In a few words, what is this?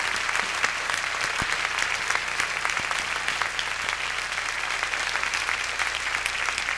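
applause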